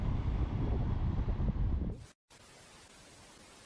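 Wind and road rumble on the microphone of a moving electric motorbike, then about two seconds in, a TV-static hiss from an editing transition effect cuts in, with a brief dropout, and stops abruptly at the end.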